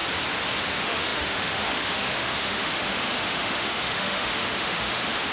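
Steady rushing hiss of a waterfall and its stream.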